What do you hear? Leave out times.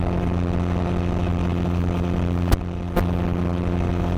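Electric motor and propeller of a model Spitfire, heard on board in flight as a steady, even drone at constant throttle.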